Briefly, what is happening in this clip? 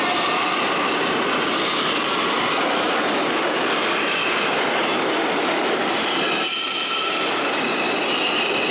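A Bombardier R142 subway train pulling into an underground station and running along the platform.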